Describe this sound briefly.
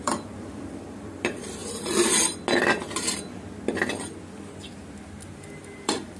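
A spoon clinking and scraping against a metal kadai with a little oil in it.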